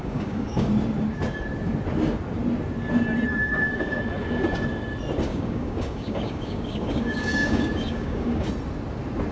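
Pushpak Express passenger train running into the station: a steady rumble of the coach's wheels on the rails, with scattered clicks and a high wheel squeal that comes and goes about four times, loudest near the end.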